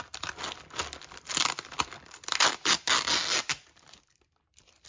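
Clear plastic security bag being ripped open at its seal, with crinkling plastic tearing in bursts that stop about four seconds in.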